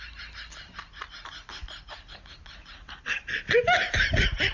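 A person laughing in quick breathy gasps that turn into loud, full laughter about three seconds in.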